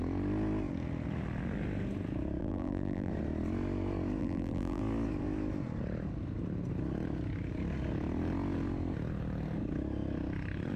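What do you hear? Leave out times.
Honda Tornado trail bike's single-cylinder four-stroke engine ridden hard.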